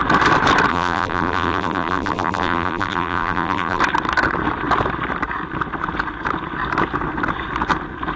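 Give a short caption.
Mountain bike riding over a gravel and dirt track.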